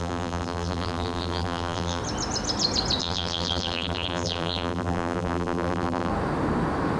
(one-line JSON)
{"title": "The Oredezh river, Siversky, Leningrad oblast, RU - birds singing by the river bank", "date": "2020-05-11 15:20:00", "description": "The Oredezh river, just sunny day\nZoom H1n", "latitude": "59.35", "longitude": "30.07", "altitude": "91", "timezone": "Europe/Moscow"}